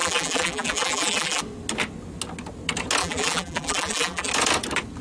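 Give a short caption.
Electric typewriter being typed on in runs of rapid keystrokes with short pauses between them, over a low steady hum.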